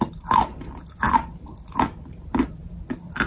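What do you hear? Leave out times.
Close-up crunching of a chunk of edible white chalk dipped in a bowl of paste.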